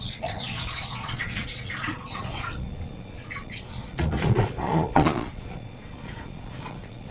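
Water sloshing and trickling in a plastic basin as mung bean sprouts are washed by hand. About three and a half seconds in come louder splashes and knocks as the bowl of sprouts is handled over the basin.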